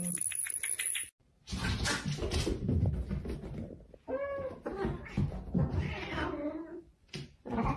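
A domestic cat meowing about four seconds in, amid rustling and knocks.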